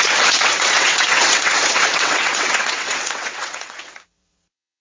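Audience applauding, fading away and cutting off abruptly about four seconds in.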